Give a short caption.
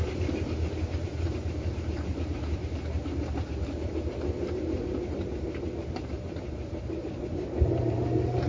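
Panasonic 16 kg top-load washing machine on its spin cycle: the drum spinning with a steady low motor hum.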